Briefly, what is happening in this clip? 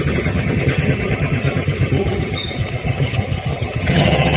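An engine running steadily.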